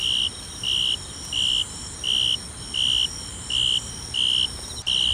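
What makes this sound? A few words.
cricket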